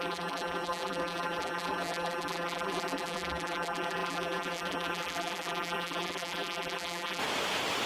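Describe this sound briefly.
Water pouring over a low weir and running through a rocky river bed.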